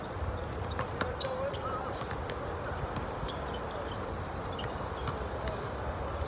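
Basketballs bouncing on an outdoor court: irregular knocks, several a second, over a steady background of distant voices.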